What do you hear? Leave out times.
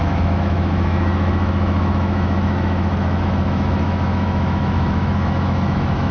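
Diesel railcar's engine running under power, heard from inside the cabin as a steady low drone.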